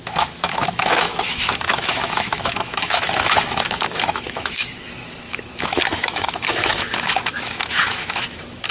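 Close rustling and scratching of a knitted sweater being handled while its shoulder buttons are done up. It comes in two irregular spells with a short lull around the middle.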